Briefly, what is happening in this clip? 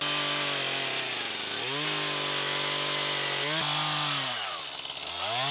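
Stihl two-stroke chainsaw idling.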